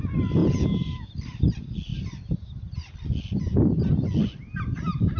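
Many birds calling over one another: a crowd of short, honking calls.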